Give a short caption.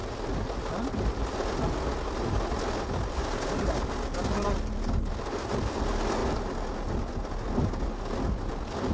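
Heavy rain falling on a car's roof and windshield, heard from inside the car: a steady, dense hiss with a low rumble underneath.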